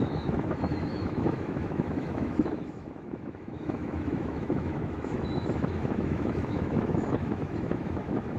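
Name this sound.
car interior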